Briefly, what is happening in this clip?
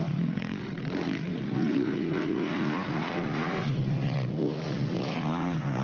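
Yamaha YZ450F four-stroke motocross bike being ridden hard, the engine revving up and falling back over and over as the throttle is opened and closed.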